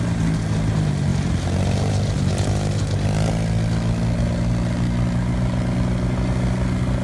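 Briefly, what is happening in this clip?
Small off-road engines running at riding speed.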